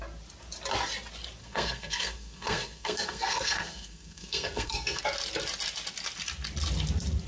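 A long metal spatula stirring and scraping rice in a large aluminium pot, with a few sharp clanks of the spatula against the pot. The rice sizzles faintly as it is fried for biryani.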